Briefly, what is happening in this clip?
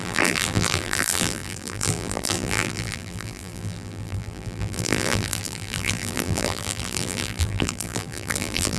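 Glossy slime being squeezed, pulled and kneaded by hand with glitter and add-ins mixed in. It makes bursts of sharp crackles and pops, with short quiet pauses between the bursts.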